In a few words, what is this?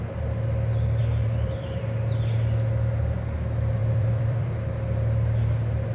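towboat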